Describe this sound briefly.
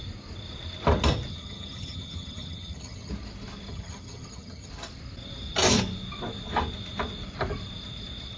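Crickets trilling steadily in the night.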